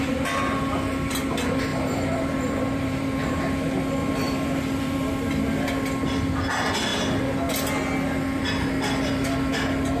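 Steady industrial machinery hum with a constant low tone, broken by scattered knocks and clicks and a brief, louder clatter about six and a half seconds in.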